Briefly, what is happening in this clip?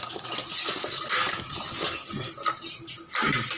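Steel plates and an aluminium pot clinking as handfuls of chopped vegetables are scooped out and dropped onto the plates.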